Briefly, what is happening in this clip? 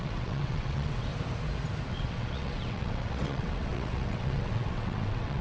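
Caterpillar tracked excavator's diesel engine running steadily under load as it works.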